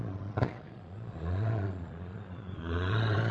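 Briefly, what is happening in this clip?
Twin-turbo V8 of a widebody BMW 650i Gran Coupé revved again and again at low speed, each rev rising and falling in pitch, with sharp cracks from the exhaust between revs.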